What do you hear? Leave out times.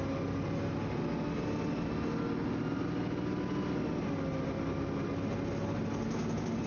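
Rear-mounted diesel engine of an ADL/TransBus Enviro 300 single-deck bus at full throttle on kickdown, heard loud inside the rear of the saloon.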